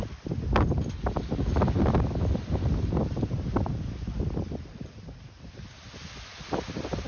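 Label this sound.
wind noise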